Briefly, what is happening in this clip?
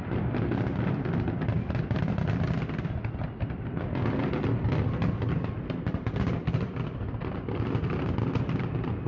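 Large aerial fireworks display: a dense, continuous barrage of shells bursting, with deep booms and crackles overlapping without a break.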